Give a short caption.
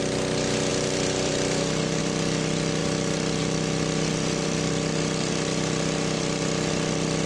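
Small gasoline engine of a fire skid unit running its water pump steadily, its note shifting several times as the load changes.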